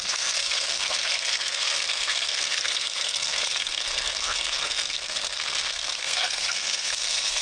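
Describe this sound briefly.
Fish patties frying in hot oil in a cast-iron Dutch oven: a steady fizzy sizzle with fine crackling throughout.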